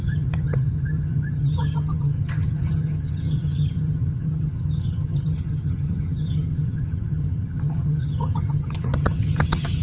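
Outdoor ambience with a steady high-pitched insect drone over a low rumble. Short clucking calls come twice, about one and a half seconds in and again near the end, with a few faint chirps and clicks between.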